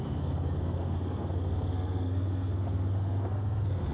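Motorcycle engine running steadily while riding at an even speed, a low, even rumble heard from the rider's seat.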